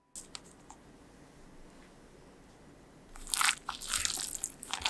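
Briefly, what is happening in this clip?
Silicone spatula folding whipped egg-white meringue into dark chocolate batter in a glass bowl.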